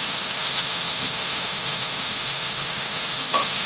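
Food sizzling steadily on a flat-top griddle, with two short clicks near the end.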